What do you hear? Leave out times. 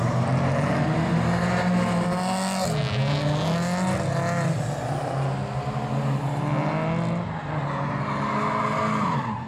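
Rally car engines revving hard, rising and falling over and over with gear changes as the cars are thrown through tight turns, with tyres squealing at times.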